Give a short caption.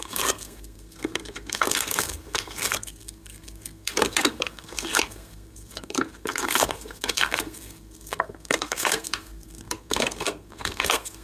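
Thin plastic slime cups crinkling as they are squeezed.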